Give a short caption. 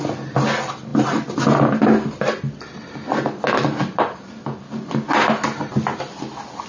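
Handling noises as the chainsaw's side cover is fitted back over the bar and chain and its retaining nut is done up: scattered clicks, knocks and scrapes of hard parts.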